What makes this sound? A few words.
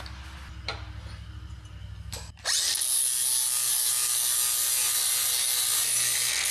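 angle grinder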